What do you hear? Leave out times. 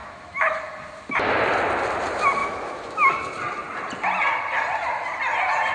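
Hunting dogs yelping and baying on wild boar, in many short, high-pitched cries.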